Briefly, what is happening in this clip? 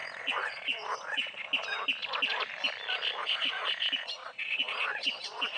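Water rail calling: a long, rapid, even series of clipped, croaking notes, broken by a few short pauses.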